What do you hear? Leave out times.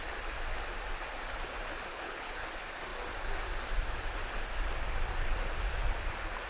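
Shallow stream water spilling over a low rock ledge in a small waterfall, a steady, even rush.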